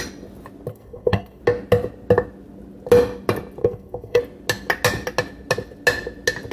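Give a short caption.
Metal spoon stirring sourdough starter in a glass jar, clinking against the glass at irregular intervals.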